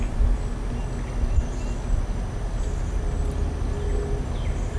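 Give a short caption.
Spinning reel being cranked to retrieve line.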